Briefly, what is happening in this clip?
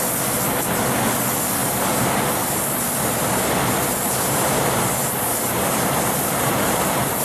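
Steady loud hiss of compressed air from an airbrush, with a faint machine hum from the air supply underneath.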